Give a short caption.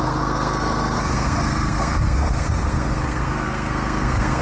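A small engine or motor running steadily, an even hum that holds one pitch throughout.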